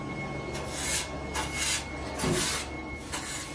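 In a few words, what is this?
shovel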